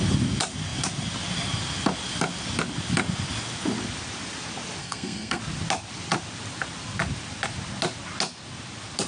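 A wooden pestle knocking cooked crab claws on a wooden chopping board to crack the shells: sharp knocks in short runs of two to four, a little under half a second apart, about fourteen in all.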